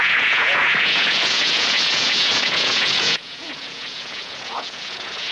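A loud, steady hiss on a film soundtrack cuts off suddenly about three seconds in, leaving only faint, quieter sounds.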